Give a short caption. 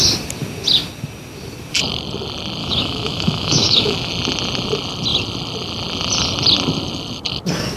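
Small birds chirping faintly.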